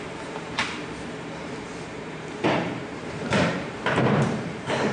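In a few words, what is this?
footsteps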